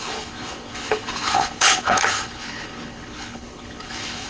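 Rock Island Tradition 20-gauge single-shot shotgun's break action being opened by hand: a light metallic click about a second in, then two sharper clacks a little before the middle.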